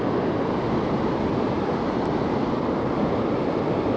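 Steady rushing of flowing river water, an even hiss with no change in level.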